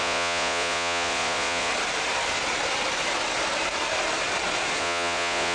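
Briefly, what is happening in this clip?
Steady, unbroken rushing hiss of a high-volume water jet flowing from an OM-1250 oscillating fire water monitor.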